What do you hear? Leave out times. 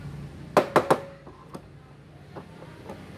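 Handling and screwing together the plastic casing of an induction cooker: scattered clicks and knocks of plastic and a screwdriver.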